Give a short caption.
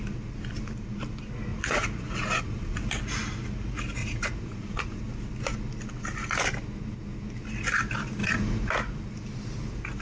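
A cardboard condom box being opened and handled with latex-gloved hands, and a strip of plastic-foil condom packets pulled out.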